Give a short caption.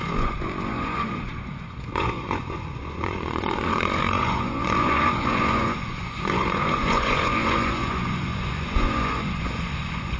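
Honda CRF250R's single-cylinder four-stroke engine, heard from a camera mounted on the bike, racing hard around a motocross track. The revs rise and fall again and again as the throttle is opened and closed.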